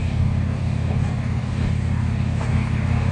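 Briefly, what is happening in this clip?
KiHa 40-series diesel railcar heard from inside while running at speed: a steady diesel engine drone under power over wheel-on-rail noise.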